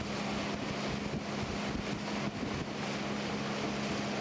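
Motorboat engine running steadily under way, a constant low drone beneath rushing wind and water noise on the camcorder microphone.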